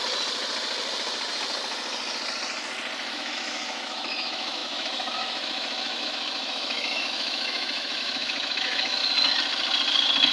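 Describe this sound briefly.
Two-wheel power tiller's single-cylinder diesel engine running steadily under load as it churns a flooded paddy field.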